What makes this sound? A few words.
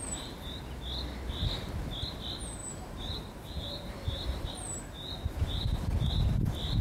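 songbird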